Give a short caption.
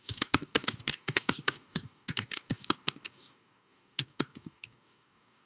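Typing on a computer keyboard.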